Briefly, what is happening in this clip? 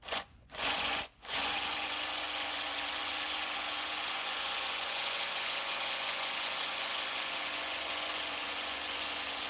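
Bosch UniversalHammer 18V cordless SDS-plus rotary hammer drilling into the ground. It starts in a few short bursts.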